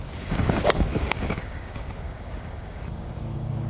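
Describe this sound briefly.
Golf club striking a ball outdoors.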